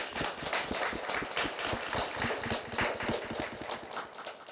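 A small group of people clapping, the applause dying away near the end.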